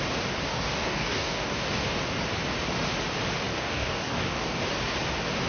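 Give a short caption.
Waterfall: a heavy flow of water plunging over a cliff lip into a pool, a steady, unbroken rushing with no change in level.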